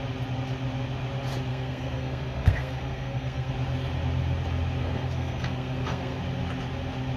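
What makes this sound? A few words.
power tool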